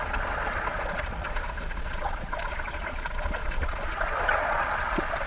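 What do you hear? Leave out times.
Underwater ambience picked up through a GoPro Hero 3 Black's waterproof housing.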